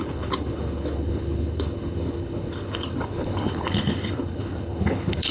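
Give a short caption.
A person chewing and biting food close to a microphone, with scattered soft crunches and mouth clicks.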